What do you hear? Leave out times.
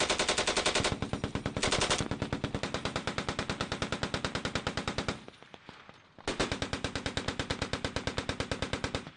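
Belt-fed machine guns firing long bursts of rapid automatic fire, broken by several brief pauses; an M2 .50-calibre heavy machine gun is among them.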